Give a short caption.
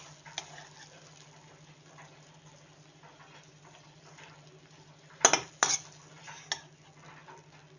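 Chicken curry sizzling in a wok as it is stirred with a spatula.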